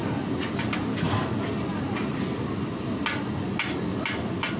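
A slotted metal ladle clicking and knocking against an aluminium pot as jalebi are stirred and scooped out of sugar syrup, several sharp knocks in an uneven run, over a steady low rumble.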